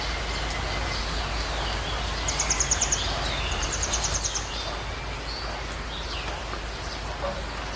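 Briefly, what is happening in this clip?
Steady hiss of heavy rain with wild birds calling over it.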